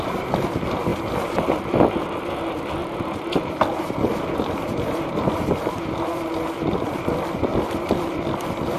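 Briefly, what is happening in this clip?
Steady rolling noise of a small wheeled ride on a concrete sidewalk, with wind on the microphone and scattered short clicks and knocks from the pavement.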